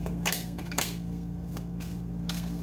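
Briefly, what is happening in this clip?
A tarot deck being shuffled and handled, with many scattered sharp clicks and taps as cards snap together and are set down on the table. A steady low hum runs underneath.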